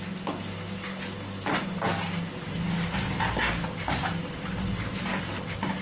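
Soft taps and rubbing of hands working strands of dough into a braid on a floured wooden board, over a low steady hum. The sharpest taps come a little after one and a half seconds in and again about three and a half seconds in.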